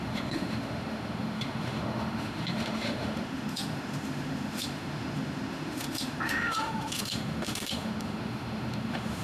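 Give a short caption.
Tableware clinking and tapping: chopsticks and dishes knocking on ceramic plates as food is served.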